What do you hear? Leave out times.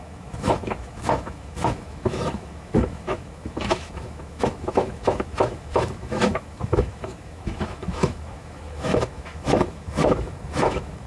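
Cleaver chopping vegetables on a wooden cutting board: a long, irregular series of sharp knocks of the blade on the wood, often in quick runs, with short pauses between them.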